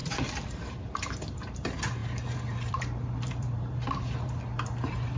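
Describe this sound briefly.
Silicone spatula stirring coconut-milk chicken curry in a stainless steel pot.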